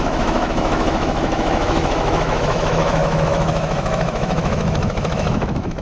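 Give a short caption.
Light two-bladed helicopter's rotor chopping fast and steadily as it approaches and comes down to land.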